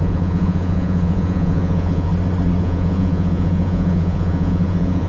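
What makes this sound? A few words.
outboard motor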